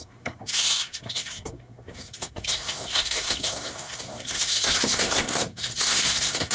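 Adhesive packing tape being peeled off the top of a wall-mounted TV. There is one short rip about half a second in, then a longer run of ripping pulls that surge and fade until near the end.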